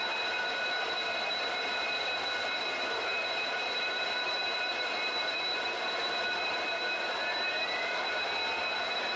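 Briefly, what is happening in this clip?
Steady running of a stationary train's diesel machinery.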